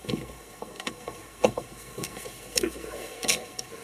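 Scattered light clicks and taps of a hand tool and gloved fingers working at a car door's outside-mirror mount, about one every half second to second.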